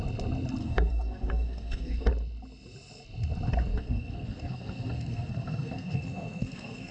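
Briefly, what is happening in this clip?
A scuba diver breathing through a regulator, heard through an underwater camera housing.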